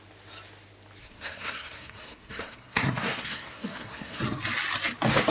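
Plastic bubble wrap rustling and crinkling as it is handled and pulled off, in irregular crackles that get louder about two and a half seconds in.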